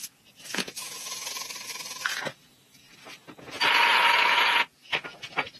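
Hand-twisted spice grinder grinding seasoning onto a raw steak for about a second, a gritty rasp with a steady tone running through it. Before it comes a softer stretch of shaking or grinding, and a few light clicks of the jars being handled.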